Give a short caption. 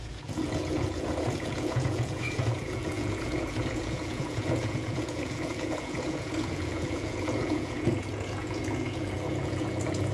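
Tap water running into a stainless-steel sink while a nonstick pot is scrubbed with a sponge and a steel-wool scourer.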